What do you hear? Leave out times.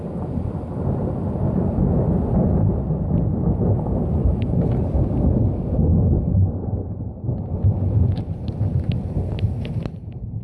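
Strong storm wind gusting and buffeting the microphone.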